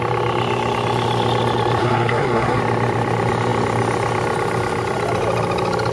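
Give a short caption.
Several scale RC crawler trucks running together, their electric motors and geared drivetrains giving a steady whine.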